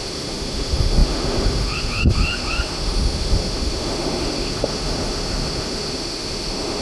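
A young wolf pinned under a dominant adult male gives a quick run of four high, squealing yelps about two seconds in, then a couple of fainter ones shortly after: submissive calls under dominance aggression. A single sharp knock, the loudest sound, lands in the middle of the yelps.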